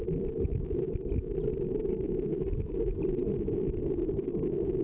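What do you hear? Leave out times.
Churning water at the foot of a waterfall heard underwater: a muffled, steady low rumble.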